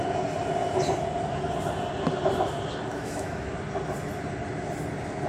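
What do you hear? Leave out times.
Bozankaya electric multiple unit running, heard from inside the car by the doors: a steady rumble of wheels on rail with a whine from the traction equipment and scattered light clicks.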